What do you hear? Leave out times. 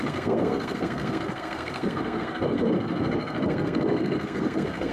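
Single-cylinder diesel engine of a two-wheel walking tractor running under load while plowing wet paddy mud, a steady rapid knocking chug.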